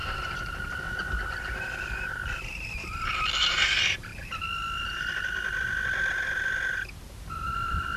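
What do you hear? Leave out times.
Barn owls calling in the nest box.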